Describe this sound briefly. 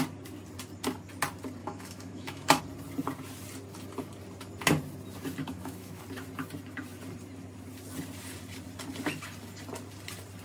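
Cardboard box being unpacked: packing tape slit and pulled, cardboard flaps handled with scattered sharp knocks and scrapes.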